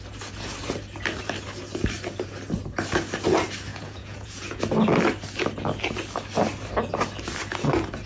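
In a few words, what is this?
paper packaging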